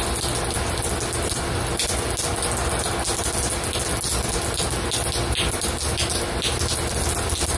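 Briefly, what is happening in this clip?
Rain falling steadily, with many irregular drops tapping and dripping close by, and a faint steady hum underneath.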